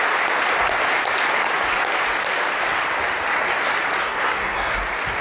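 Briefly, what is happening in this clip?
Audience applauding.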